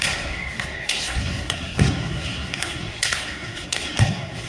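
Table tennis ball knocking back and forth between bats and table in a rally: about six sharp clicks and knocks, roughly a second apart or closer, some with a duller thud.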